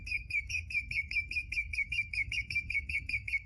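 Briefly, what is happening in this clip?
Guinea pig chirping like a bird (its so-called singing): a long string of rapid, high, evenly spaced chirps.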